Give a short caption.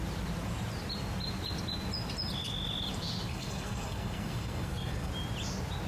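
A steady low outdoor rumble.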